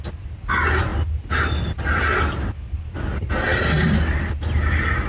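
A person breathing in short hissy puffs, about six of them at uneven intervals, over a faint steady low hum.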